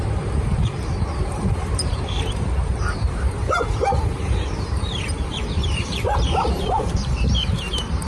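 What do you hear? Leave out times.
Dogs barking and yipping now and then, in short scattered calls, over a steady low rumble.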